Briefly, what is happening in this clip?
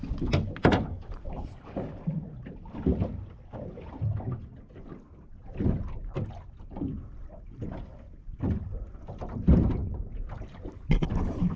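Irregular knocks and thumps aboard a small fishing boat.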